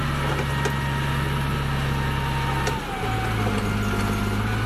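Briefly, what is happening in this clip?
Motor grader's diesel engine running steadily under load as the blade grades loose dirt, with a thin high whine over the engine note.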